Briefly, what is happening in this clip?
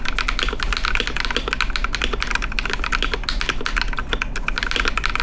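Continuous fast typing on a KBD67 Lite keyboard with a polycarbonate plate, fitted with Akko CS Matcha Green tactile switches lubed with Krytox 205g0 and PBT keycaps. A dense run of keystrokes with a few brief pauses.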